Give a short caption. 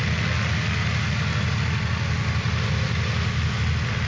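Radial engine of an A6M2 Zero running at a steady low idle while the fighter taxis, an even low rumble that does not rise or fall.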